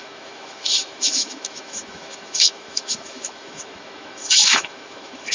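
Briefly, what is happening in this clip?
Paper and cardstock being handled: short scattered rustles and slides as a cardstock envelope is opened and a paper slip is pulled out.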